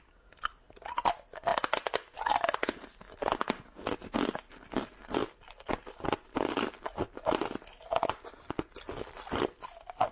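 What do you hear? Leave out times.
Hard, clear ice cubes being bitten and chewed: a quick, irregular string of sharp crunches and cracks.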